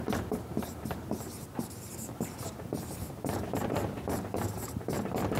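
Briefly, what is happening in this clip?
Marker writing block capitals on a whiteboard: a faint, irregular run of short strokes and taps.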